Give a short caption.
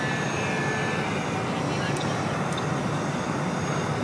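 Radio-controlled P-51 model airplane flying at a distance, its motor and propeller making a faint whine that wavers in pitch.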